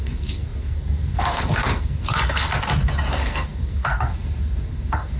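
A metal tablespoon scooping and scraping coarse-ground coffee in an electric coffee grinder's cup, levelling each spoonful: a quiet run of short scrapes and clicks starting about one and a half seconds in.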